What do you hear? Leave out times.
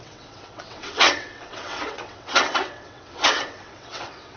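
Metal scaffolding being shifted by hand on paving stones: about six short scrapes and knocks.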